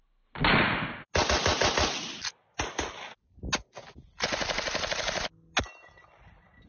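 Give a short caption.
Gunshots from several firearms cut together one after another.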